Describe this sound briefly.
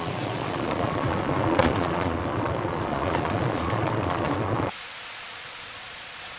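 Processing machinery clattering with frequent sharp clicks and knocks.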